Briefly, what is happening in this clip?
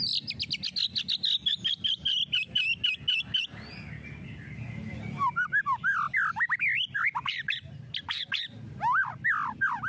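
White-rumped shama singing.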